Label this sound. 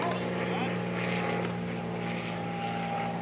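airplane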